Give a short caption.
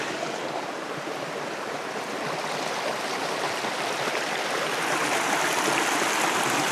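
Small mountain brook rushing and splashing over rocks in a steady flow.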